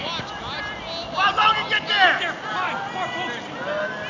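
Indistinct voices shouting and calling out over an open field, loudest about halfway through, with no clear words.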